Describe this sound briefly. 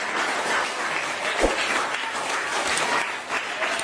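A classroom of schoolchildren applauding.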